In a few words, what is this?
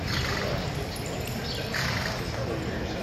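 horse hooves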